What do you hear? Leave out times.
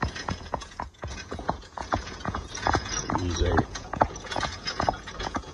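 A horse's hooves clip-clopping at a walk on pavement: a steady run of sharp hoofbeats.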